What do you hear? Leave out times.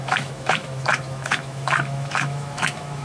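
A person gulping down a drink from a bottle, close to the microphone.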